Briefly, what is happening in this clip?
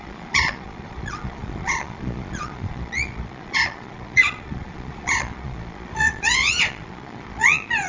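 Alexandrine parakeet calling: a long string of short squawks and whistled calls, many sliding down in pitch.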